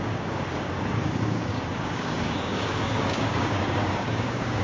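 Steady city road-traffic rumble with wind noise on the microphone, and one sharp click about three seconds in.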